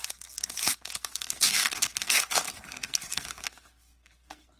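A Topps baseball card pack's wrapper being torn open by hand and crinkled, a run of ripping and crinkling noises that dies down after about three and a half seconds, leaving only faint ticks.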